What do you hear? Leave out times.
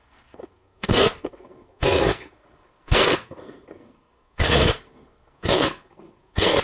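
MIG welder laying a series of quick tack welds on steel channel.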